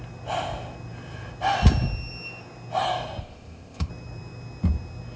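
A person's breathy exhalations, three of them about a second apart, with a thud about one and a half seconds in and a lighter one near the end as a plastic toy figure is handled on a tabletop. A steady low hum runs underneath.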